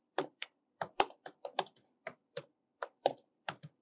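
Computer keyboard keys clicking as a sentence is typed, about fifteen separate, unevenly spaced keystrokes over a few seconds.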